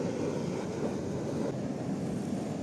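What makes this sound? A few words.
blowtorch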